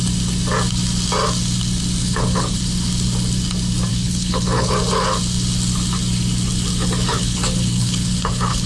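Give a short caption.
Bacon beginning to sizzle in a cast-iron skillet.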